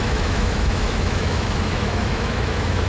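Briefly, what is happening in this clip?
Fishing-harbour ambience: a steady low rumble of engines.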